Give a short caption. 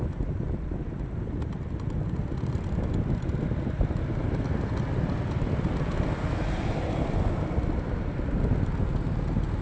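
Small motorcycle engine running at low riding speed, with a steady low drone mixed with road and wind noise.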